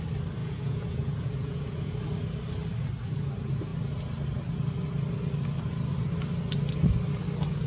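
A motor vehicle engine running steadily, heard as a low rumble with a faint steady hum above it, and a few brief sharp clicks near the end.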